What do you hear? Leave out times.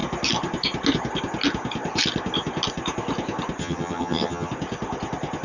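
A person chewing a spicy dumpling: scattered soft mouth clicks and smacks.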